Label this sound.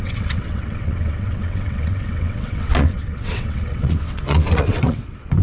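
boat motor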